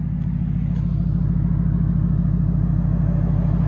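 2000 Mercury Grand Marquis 4.6L V8 idling steadily through its true dual 2.25-inch exhaust with Vibrant bottle resonators and 4-inch tips, heard at the tailpipe: an even, clean, quiet idle rumble.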